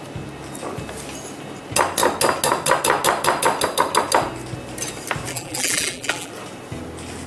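Wire balloon whisk clinking against a glass mixing bowl: a rapid run of ringing strikes, about six a second for a couple of seconds, then a few looser clinks about a second later.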